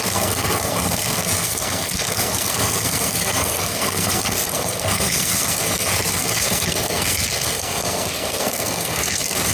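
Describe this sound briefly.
Shark vacuum running through its hose wand, a steady whine under a constant clatter of glitter, sequins and confetti rattling up the tube.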